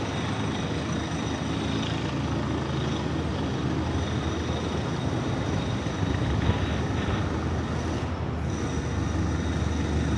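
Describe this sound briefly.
Steady city background noise: traffic running with a low mechanical hum underneath.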